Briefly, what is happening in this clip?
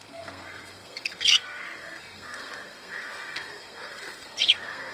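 A flock of budgerigars chattering and warbling.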